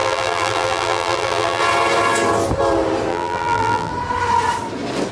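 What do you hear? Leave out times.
Diesel freight locomotive air horn sounding a chord.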